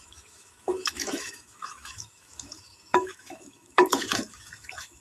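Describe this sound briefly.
Wooden spoon stirring wet potato and capsicum pieces in a clay pot, with irregular scrapes and knocks of the spoon against the pot and wet squelching of the vegetables.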